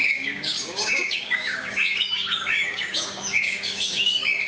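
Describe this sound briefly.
White-rumped shama (murai batu) singing a fast, unbroken run of varied whistled notes, with other contest birds singing over it. A low steady hum runs underneath.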